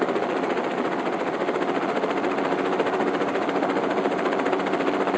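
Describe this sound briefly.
Steady engine noise from the vehicles covering a road bike race.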